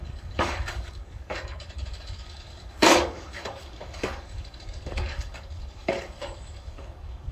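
Irregular knocks and clunks of work on wooden barn framing, about one a second, the loudest about three seconds in, over a steady low rumble.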